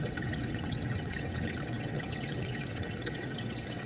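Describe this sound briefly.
Aquarium air bubbler: bubbles rising and breaking at the surface in a steady stream of small water pops and trickling, with a low steady hum underneath.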